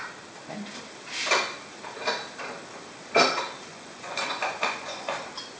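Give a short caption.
Aluminium T-slot extrusion bars of a screen-stretching jig being slid and pushed into place against an aluminium screen frame, giving irregular light metallic clacks and short scrapes.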